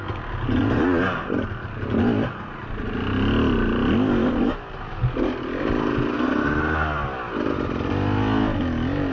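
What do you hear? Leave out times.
A Beta enduro dirt bike's engine revving up and down continuously as it is ridden over rough, rocky ground, with several hard bursts of throttle, and the bike clattering and knocking over the rocks.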